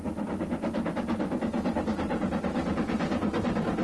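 A railway locomotive running with a rapid, even beat.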